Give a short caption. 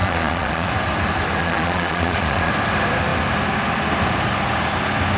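Small DR class 100 shunting locomotive's diesel engine running steadily as the locomotive pulls slowly off the turntable, with a steady low hum.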